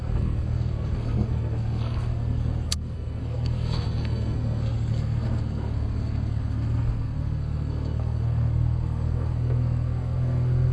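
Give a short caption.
Chevrolet Colorado ZR2 pickup's engine running steadily at low revs as the truck crawls up a rocky off-road trail, heard from inside the cab, with a few sharp clicks and knocks along the way.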